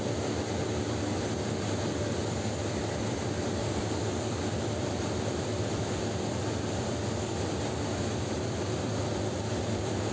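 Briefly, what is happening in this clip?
TGM4 diesel shunting locomotive idling, a loud, steady drone with a low hum, mixed with the constant machinery noise of the steelworks hall.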